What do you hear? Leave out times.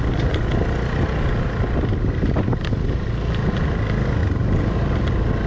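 Honda scooter's engine running steadily as it rides slowly over a rough, muddy dirt road, under a dense low rumble of wind and road noise, with scattered light clicks and rattles from the bumps.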